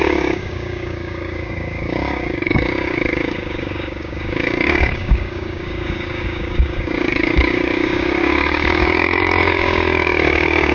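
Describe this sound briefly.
Honda ATC 350X three-wheeler's single-cylinder four-stroke engine revving up and easing off again and again while riding over sand dunes.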